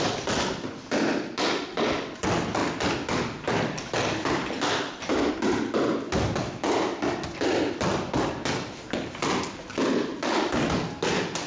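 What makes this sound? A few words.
hand strikes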